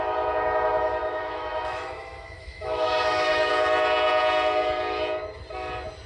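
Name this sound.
train horn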